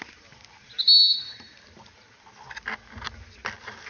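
A referee's whistle blown once: a short, high, shrill blast about a second in. Scattered knocks from play on the pitch around it.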